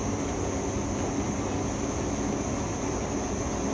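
Steady background noise: an even hiss with a faint constant high-pitched whine running through it and no distinct sound event.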